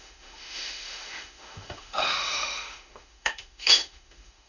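A metal utensil scrapes and clinks against an enamel cooking pot as food is dished up, with soft scraping followed by a few sharp clicks and one loud ringing clink about three and a half seconds in.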